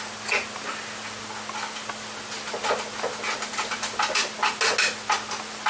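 Light clicks and taps of small hardware and plastic printer parts handled by hand during assembly: one just under half a second in, then a quick run of irregular clicks from about halfway on.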